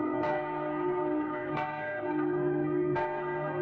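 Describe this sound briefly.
Church bells pealing.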